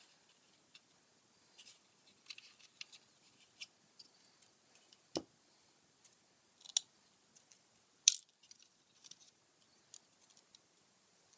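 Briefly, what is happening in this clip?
Scattered light clicks and taps of small wooden blocks and a circuit board being handled and set into a wooden case.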